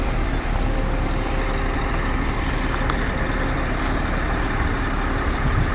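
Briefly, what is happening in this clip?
Heavy diesel truck engine running steadily with a deep rumble.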